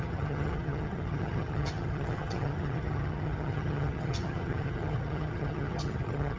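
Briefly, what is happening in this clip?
Diesel-electric locomotive engine running close by with a steady, rhythmic low throb.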